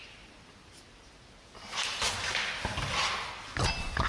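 Handling noise from a camera being picked up: quiet at first, then rustling and small knocks against the microphone, with two heavy thumps near the end.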